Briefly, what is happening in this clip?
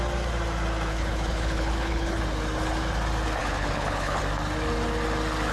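CAT 908M compact wheel loader's diesel engine running as the loader raises its boom and tilts the bucket.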